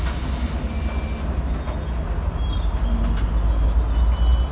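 Freight train of open box wagons rolling past on the far track: a steady low rumble of wheels and wagons, with a few brief faint high-pitched squeaks.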